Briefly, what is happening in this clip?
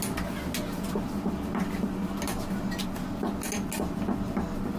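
Plastic rolling pin clicking and knocking irregularly against a granite countertop as red fondant is rolled out, over a steady low hum.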